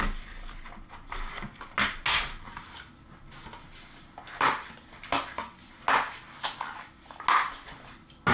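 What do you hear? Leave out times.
Hands opening a hockey card box: a dozen or so irregular sharp taps and knocks of cardboard and card packaging being handled and set down on a glass counter, with light rustling between them.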